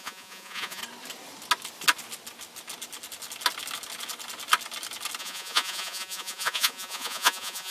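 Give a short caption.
Hands fitting a 3D-printed plastic air inlet against a car's radiator support: scattered plastic clicks and knocks.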